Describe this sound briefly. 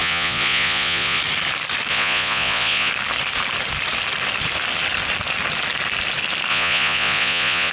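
Chicken pieces with chopped chili peppers sizzling as they fry in a pan, a steady crackling hiss.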